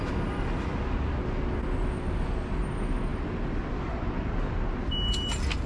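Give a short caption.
Steady low rumble of city traffic around a street-level station.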